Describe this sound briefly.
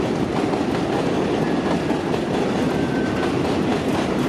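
New York City Subway R62 train cars rolling past on elevated steel track: a steady, loud rumble with wheels clacking over the rail joints.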